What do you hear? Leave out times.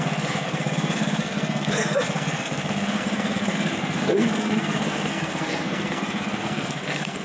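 Craftsman walk-behind gasoline lawn mower engine running steadily as it is pushed across grass.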